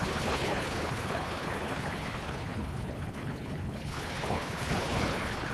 Tamsui River, New Taipei City - high tide
Sound tide, Small pier, Riparian is slowly rising tide, Air conditioning noise
Zoom H2n MS+XY
New Taipei City, Taiwan, 7 April 2016